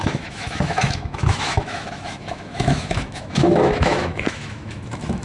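Scattered knocks, clicks and rustling from a cardboard box and its packaging being handled as an RC crawler is worked out of it.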